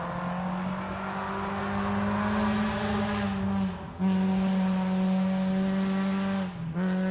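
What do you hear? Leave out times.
Gravel rally car's engine held at high revs as the car approaches, its pitch slowly climbing.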